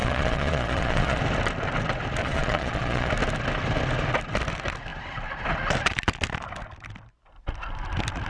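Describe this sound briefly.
Camera-mounted RC car driving over rough ground and pavement.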